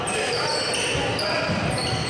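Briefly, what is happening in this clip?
Gym sound of a youth basketball game: a basketball bouncing on the hardwood court amid the chatter and calls of players and spectators, all echoing in the large hall.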